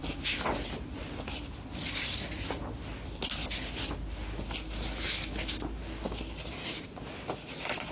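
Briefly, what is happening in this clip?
Paper pages of a thin printed workbook being turned and handled: quiet, repeated rustles and flicks of paper, with a few sharper snaps of a page.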